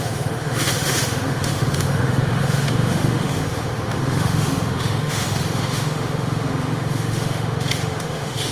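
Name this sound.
vehicle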